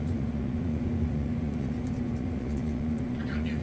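Scratch-off lottery ticket being scraped with a hard-edged tool, a faint scratching over a steady low hum with one constant tone.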